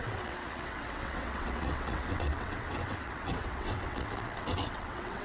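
A hand-pushed wood chisel paring slivers from a hardwood joint: the blade scrapes through the fibres with a few sharp cracking ticks as the wood gives, over a low steady rumble.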